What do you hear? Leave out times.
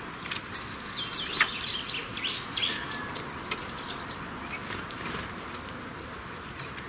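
Small birds chirping at a seed-strewn wooden bench.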